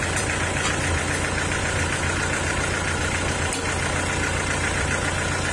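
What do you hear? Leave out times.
Stationary diesel engine powering a band sawmill, running steadily with no cut under way.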